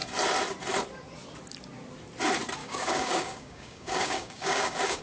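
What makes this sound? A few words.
hand tool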